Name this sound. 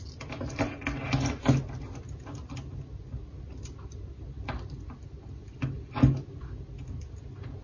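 metal bracelet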